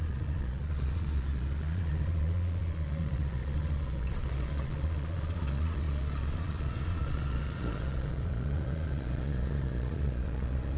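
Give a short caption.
Motorcycle moving slowly through stopped traffic, picked up from the rider's seat: a steady low engine and road rumble with no change in pace.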